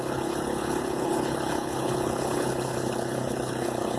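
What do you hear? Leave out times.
Arctic Cat 375 4x4 ATV's single-cylinder four-stroke engine running steadily as the quad is ridden along.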